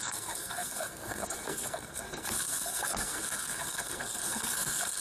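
Redcat Gen7 RC crawler truck rolling over a rough mountain trail, with two sharp knocks as it jolts over rocks about two and a half and three seconds in. Small bird chirps sound among the trail noise.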